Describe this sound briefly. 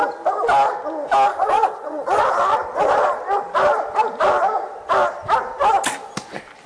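A pack of bear hounds baying almost without pause at a treed black bear.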